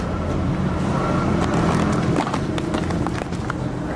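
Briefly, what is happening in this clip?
A scuffle on a street.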